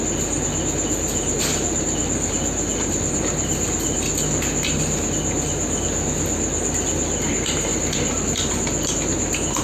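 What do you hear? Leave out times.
Crickets chirping steadily, a continuous high trill, with scattered light clicks and taps from eating by hand off steel plates.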